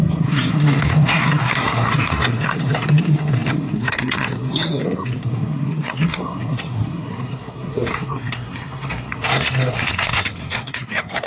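Metal roofing nails clicking and crunching as they are chewed and handled, in clusters of rapid sharp clicks, over a steady low hum.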